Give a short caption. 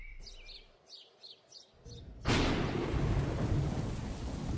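Light high chirping.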